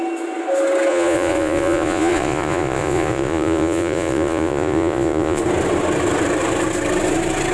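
KAI CC 201 diesel-electric locomotive passing close by under power, its engine sound coming in strongly about a second in, followed by passenger coaches rolling past on the rails.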